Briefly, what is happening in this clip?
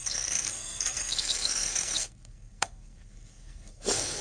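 Cordless drill with a 1/8-inch bit countersinking holes in a wooden fingerboard deck.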